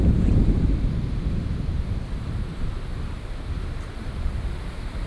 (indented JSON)
{
  "title": "Guanxi Township, Taiwan - the sound of water",
  "date": "2013-12-22 13:38:00",
  "description": "Walking along the river side, Walking from the downstream to the upstream direction, The sound of water, Binaural recording, Zoom H6+ Soundman OKM II",
  "latitude": "24.79",
  "longitude": "121.18",
  "altitude": "131",
  "timezone": "Asia/Taipei"
}